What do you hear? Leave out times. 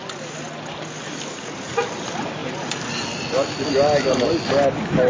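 Voices of people talking at a distance over steady outdoor background noise.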